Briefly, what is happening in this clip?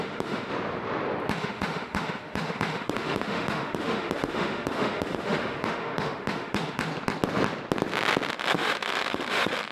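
Copenhagen Silver consumer fireworks battery firing: a rapid, dense run of sharp bangs and crackle over a steady hiss of launches.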